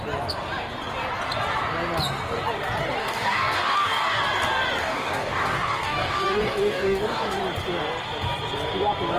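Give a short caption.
Indoor volleyball play in a large, echoing hall: many overlapping voices calling and chattering, with scattered sharp smacks of volleyballs being hit and bounced.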